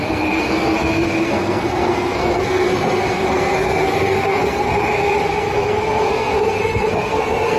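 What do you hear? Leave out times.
JR East E235-series Yamanote Line electric train.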